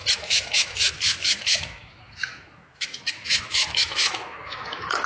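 Fine-mist pump spray bottle of Wet n Wild coconut setting spray being pumped rapidly onto the face, a run of quick hissing spritzes about five a second, pausing briefly around two seconds in before another run. A few sharper, louder clicks near the end.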